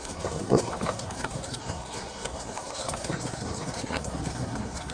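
Onewheel electric board rolling over a dirt and leaf-litter trail: an uneven run of clicks, crunches and knocks from the tire and board going over bumps and debris, with one louder knock about a second in.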